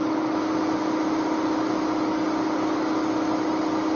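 Hot air rework station blowing steadily onto a BGA chip to reflow its solder: an even hiss of air with a steady hum from the blower.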